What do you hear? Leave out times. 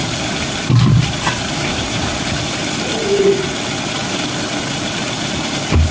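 Kitchen utensils and pots knocking and clinking now and then.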